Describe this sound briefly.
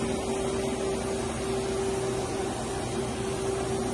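Machinery of a Heidelberg offset press with its UV interdeck curing unit and cooling blowers running steadily: an even machine drone with a constant hum.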